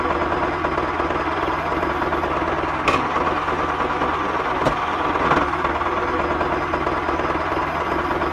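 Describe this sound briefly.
Engine running steadily with a knocking beat, the sound of the miniature tractor as it tows its loaded trailer, with a few sharp clicks along the way.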